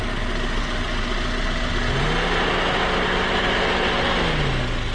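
Warmed-up Toyota car engine idling. About two seconds in it revs up briefly, holds for a couple of seconds and settles back to idle near the end.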